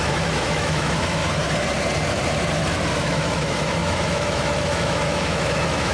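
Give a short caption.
AVR Puma 4.0 self-propelled potato harvester running steadily as it lifts potatoes, with its engine under load and a steady whining tone from the machine over the engine noise.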